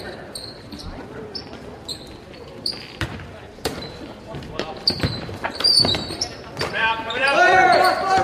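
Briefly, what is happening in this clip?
A basketball being dribbled on a hardwood gym floor during play, with repeated bounces, and untranscribed voices calling out now and then, echoing in the gymnasium.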